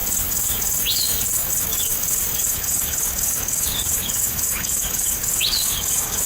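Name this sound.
chirring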